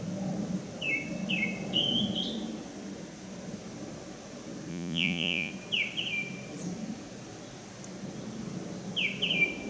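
A small songbird singing three short phrases, each of three or four quick downslurred whistled notes, about four seconds apart. Under it runs the steady low rush of a mountain stream.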